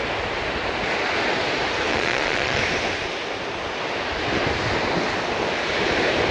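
Sea waves washing onto a beach, the surf noise swelling and easing, with wind rumbling on the phone's microphone.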